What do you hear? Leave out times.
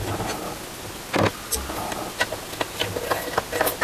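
Metal tools and engine parts clinking and knocking during hand disassembly of an engine: a scattered series of sharp clicks and clinks, a few ringing briefly.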